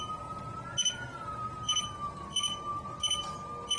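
A phone app's proximity beeps: short, high double beeps repeating a little faster than once a second and quickening slightly. The beeps are audio feedback of Bluetooth signal strength, speeding up as the phone nears the Bluetooth device. A faint steady tone wavers underneath.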